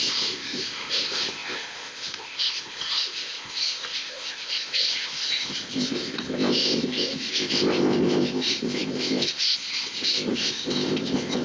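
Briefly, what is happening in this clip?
Outdoor ambience of many birds chirping and calling continuously.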